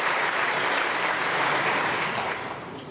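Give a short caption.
Audience applauding.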